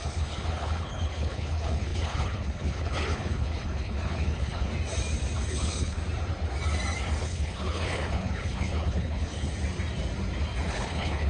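A train rolling past: a steady low rumble of the moving cars, with a few clunks and brief high wheel squeals.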